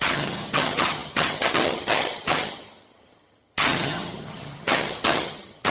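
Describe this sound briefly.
A chain of large firecrackers going off: loud bangs in irregular rapid clusters, each trailing off in an echo, with short pauses between clusters.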